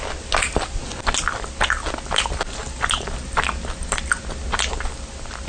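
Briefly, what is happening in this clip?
Chewing and wet mouth sounds of a person eating soft luchi soaked in butter chicken gravy and chicken drumstick meat, with frequent irregular smacking clicks. A steady low hum runs underneath.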